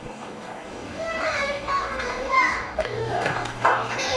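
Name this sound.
child voice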